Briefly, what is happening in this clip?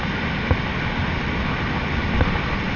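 Steady low noise.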